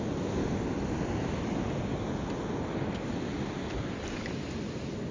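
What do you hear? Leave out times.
Surf breaking and washing up a sandy beach, with wind rumbling on the microphone, steady throughout. A few faint clicks can be heard now and then.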